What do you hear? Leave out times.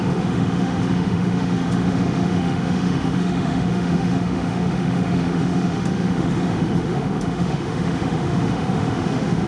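A UAZ off-roader's engine running steadily while the vehicle drives slowly over packed snow, a constant hum with tyre and road noise.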